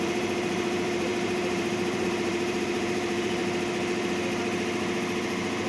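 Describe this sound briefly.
7.5 HP high-pressure piston air compressor running steadily: an electric motor drives the multi-cylinder finned pump as it charges its 500-litre tank.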